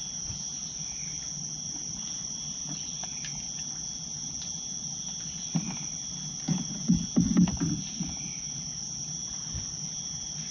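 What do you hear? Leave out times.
Rainforest insects droning steadily in several layered high-pitched tones.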